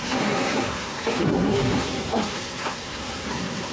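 Onions and ginger-garlic paste sizzling in hot oil and ghee while a wooden spatula stirs them, knocking and scraping against the pan a few times, loudest about one and a half seconds in.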